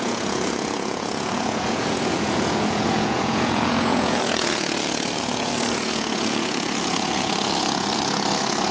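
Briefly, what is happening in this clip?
Engines of two racing mini pickup trucks running hard around an oval, close together.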